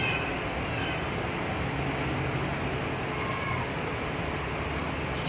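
A cricket chirping steadily, about two to three short high chirps a second, starting about one and a half seconds in, over a low background hiss.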